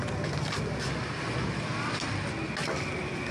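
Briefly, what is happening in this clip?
The excess x-ray-film cover is being trimmed by hand at a book's edges: a handful of sharp clicks.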